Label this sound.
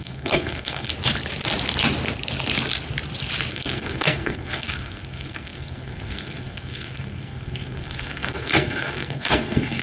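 slime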